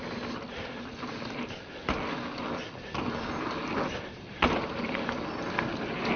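Mountain bike rolling along a dirt trail: steady tyre and ride noise, with two sharp knocks from the bike, about two seconds in and again at about four and a half seconds.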